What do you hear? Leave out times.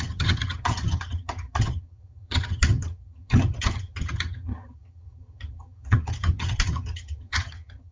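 Typing on a computer keyboard: three quick bursts of keystrokes with short pauses between them.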